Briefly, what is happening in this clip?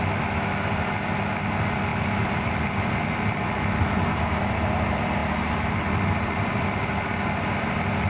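Open-cockpit gyrocopter in flight: its engine drones steadily under a constant rush of wind noise.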